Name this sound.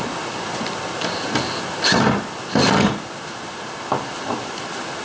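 cordless drill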